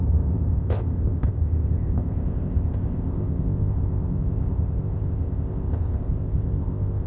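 Class one articulated lorry heard from inside the cab while cruising in traffic: a steady engine drone with road and tyre noise. There are a couple of faint clicks about half a second in.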